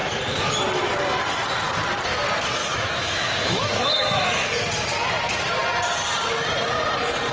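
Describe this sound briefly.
Live basketball game sound in a large, echoing gym: balls bouncing on a hardwood court, players' and onlookers' voices, and several short high squeaks.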